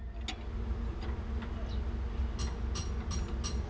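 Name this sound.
wrench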